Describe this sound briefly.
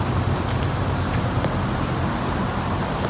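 Crickets chirping faintly in a steady, evenly pulsed trill, over a low background rumble.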